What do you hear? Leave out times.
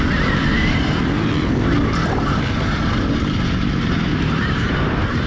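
Alta Redshift MXR electric motocross bike's motor whining, its pitch rising and falling again and again with throttle and speed, over a steady rush of wind and track noise picked up by a helmet camera.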